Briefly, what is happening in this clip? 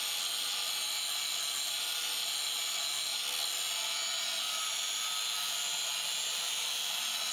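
Electric angle grinder cutting a steel plate, its disc held in steady contact with the metal. A continuous whine and hiss with no let-up.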